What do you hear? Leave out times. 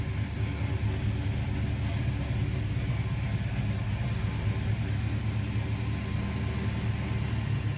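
1957 Chevrolet truck's engine, fitted with FiTech throttle-body fuel injection, idling steadily on a run test.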